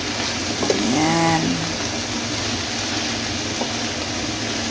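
Swiss chard leaves sizzling in a hot pan as they wilt, a steady hiss, with a short hummed voice sound about a second in.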